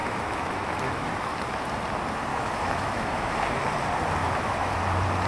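Steady hiss of rain and car tyres on a wet city street, with a low engine hum from traffic swelling about two-thirds of the way in.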